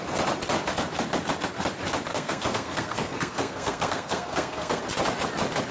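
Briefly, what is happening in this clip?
Batteria alla bolognese.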